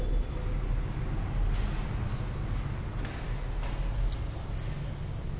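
Steady high-pitched insect trill, such as crickets make, over a low background hum, with a few faint scratches of a ballpoint pen writing on paper.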